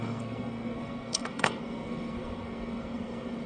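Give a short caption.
TIG welder running with a steady electrical hum.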